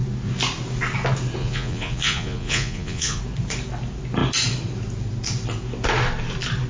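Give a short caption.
Close-up wet chewing and lip-smacking while eating rotisserie chicken by hand.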